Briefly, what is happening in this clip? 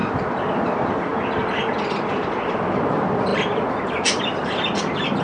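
Small garden birds chirping and singing in quick clusters of short, high calls, over a steady background rush of outdoor noise.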